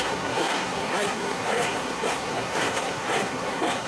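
Small hand file rasping in short, faint strokes, about two a second, across the edge of a tiny model wheel to round it off.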